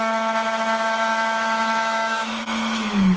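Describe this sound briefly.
Handheld router with a small chamfer bit cutting a chamfer along the edge of a wooden workbench top. After a few clicks.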